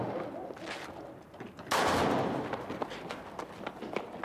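Handgun shots: the dying echo of one shot, then another sharp shot about two seconds in whose report rings on and fades over more than a second. Footsteps on pavement run between the shots.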